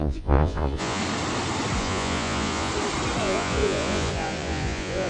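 Wind buffeting the microphone in gusts, then from about a second in, a rocky stream cascading over small falls with a steady rush of water.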